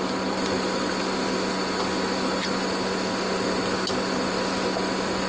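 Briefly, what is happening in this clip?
About a dozen light clicks of a chip being prised out of its IC socket with a screwdriver and a replacement LM339 comparator pushed in, over the steady hum and fan noise of bench test equipment.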